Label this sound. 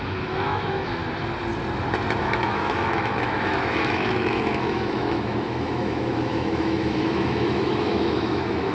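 race car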